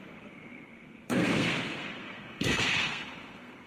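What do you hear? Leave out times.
Aerial fireworks shells bursting.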